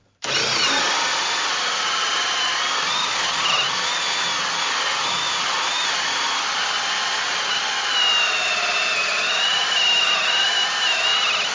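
HILTI brushless cordless drill spinning a large hole saw through a thick wooden beam under load. A steady, loud run starts just under half a second in, with a whine that wavers in pitch as the saw teeth bite.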